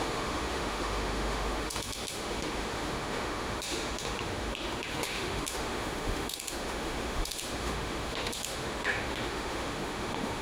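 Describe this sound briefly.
Torque wrench ratcheting and clicking on the cylinder head bolts of an Evinrude 150 outboard block as they are tightened in stages.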